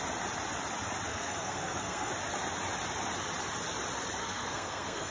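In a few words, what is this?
creek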